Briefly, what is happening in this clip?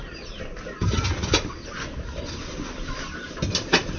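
Dry sawdust poultry litter being scraped and shovelled with hand tools: a continuous rustle with irregular knocks and scrapes of the tool against the floor and walls.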